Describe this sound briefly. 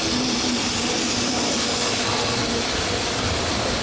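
Analogue model trains running round the track.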